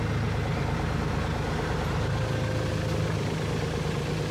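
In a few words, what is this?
backhoe engine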